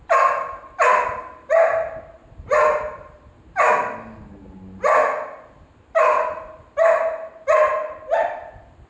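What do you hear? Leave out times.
A golden retriever barking repeatedly at another dog.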